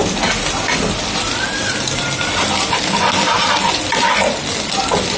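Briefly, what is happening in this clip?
An egg and aubergine mixture sizzling in oil in a pan, with a spatula scraping, pressing and turning it. The steady sizzle runs throughout.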